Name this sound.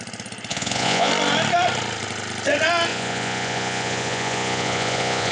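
motorcycle engine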